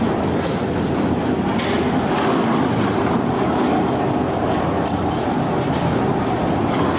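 Ski gondola terminal machinery running: a steady mechanical rumble with occasional clicks and rattles as the cabins roll along the station's overhead track.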